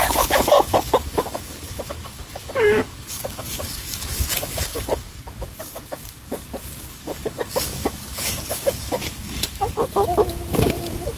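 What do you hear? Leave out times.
Chickens clucking.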